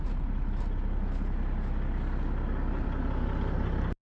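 Kenworth T800 dump truck's diesel engine idling steadily, with footsteps crunching on gravel about twice a second. The sound cuts out briefly near the end.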